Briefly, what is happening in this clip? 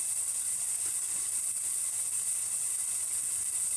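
Steady high hiss with a faint low hum underneath, unchanging, with no distinct events: workshop background noise.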